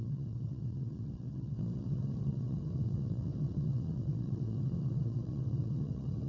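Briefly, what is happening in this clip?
Gas burner firing a homemade beer-keg foundry furnace.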